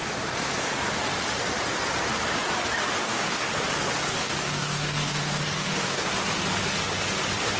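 Shallow rocky creek rippling over stones: a steady rush of running water. A low steady hum comes in about halfway through and fades near the end.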